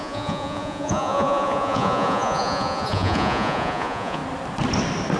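Futsal being played on a wooden gym floor: the ball thuds against the floor and feet several times, and sneakers squeak in short high chirps on the court.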